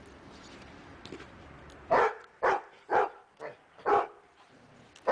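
A dog barking: a run of short, sharp barks about two a second, starting about one and a half seconds in, with a pause of about a second before the last one.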